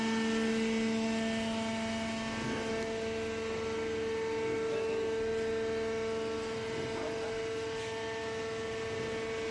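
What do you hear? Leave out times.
Vertical hydraulic baler's electric motor and hydraulic pump running, a steady hum with a held pitched whine.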